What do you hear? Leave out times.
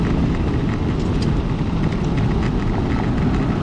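Magneto longboard's wheels rolling fast over asphalt on a downhill run: a steady low rumble.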